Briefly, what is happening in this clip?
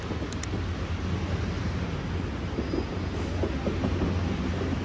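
Union Pacific passenger cars rolling past on curved track: a steady rumble of steel wheels on the rails.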